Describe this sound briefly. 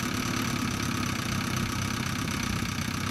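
Kawasaki GPz1100's air-cooled inline-four running through a Kerker four-into-one exhaust.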